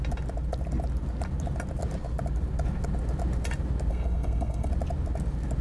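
Typing on a computer keyboard: a run of quick, light keystrokes entering a username and password, over a steady low room hum.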